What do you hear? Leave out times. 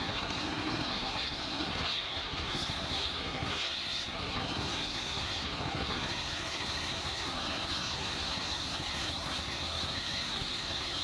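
Stationary diesel engine running steadily, belt-driving a circular saw blade that rips lengthwise through a coconut-palm log to cut beams. A high, steady whine from the blade sits over the engine.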